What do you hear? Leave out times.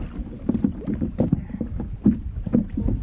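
Wind rumbling on the microphone, with water slapping against a kayak's hull in irregular knocks.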